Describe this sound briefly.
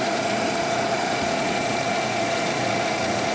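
Refrigerant recovery machine running steadily while it draws the refrigerant out of a refrigeration system into a recovery tank: a constant hum with a steady high whine over it.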